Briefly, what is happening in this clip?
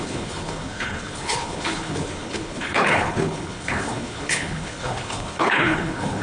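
Carom billiard balls clicking.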